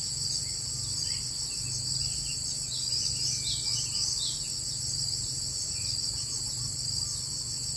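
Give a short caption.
Dense, steady chorus of insects, with many short, high chirps scattered through it.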